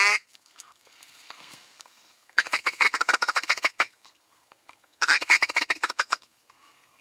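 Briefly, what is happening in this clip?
Loud duck quacking close by: three single quacks.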